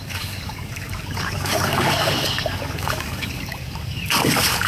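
Water sloshing and trickling off a small plastic kids' paddle boat as it is lifted and tipped on its side at the water's edge, with one loud splash about four seconds in.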